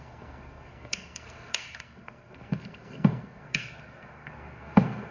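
Thin metal pry tool clicking and knocking against the housing of a Rode NT-USB Mini microphone as it is worked into a seam, with the mic body shifting in the hands. Irregular sharp clicks and duller knocks, the loudest a little past the middle and near the end.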